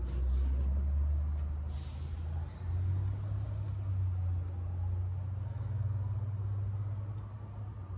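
A low, steady engine-like rumble, such as a large vehicle running nearby, that steps up slightly in pitch about two and a half seconds in, with a brief hiss about one and a half seconds in.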